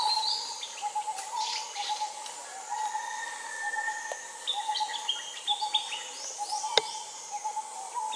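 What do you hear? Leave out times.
Birds calling in the trees.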